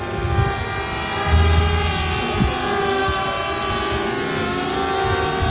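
Several radio-control model planes flying overhead together, their motors and propellers droning at slightly different pitches that slowly waver as they circle.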